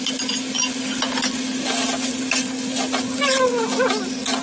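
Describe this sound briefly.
Metal spatula clicking and scraping against a wok as rice is stirred and tossed.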